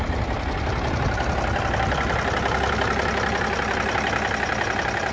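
Cummins 350 hp straight-six diesel engine of a 1992 Kenworth truck idling steadily with a dense, even beat. It gets somewhat louder and brighter about one and a half seconds in.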